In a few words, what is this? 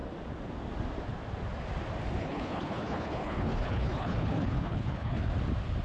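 ocean waves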